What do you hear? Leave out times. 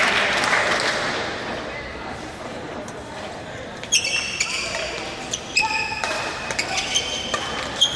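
Badminton rally: sharp racket hits on the shuttlecock and shoes squeaking on the court floor, heard in a large hall.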